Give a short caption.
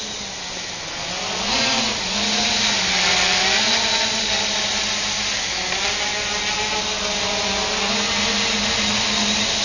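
Mini quadcopter's four small electric motors and propellers spinning up and hovering, starting abruptly: a steady high-pitched whine over a lower buzz whose pitch wavers up and down as the throttle is worked.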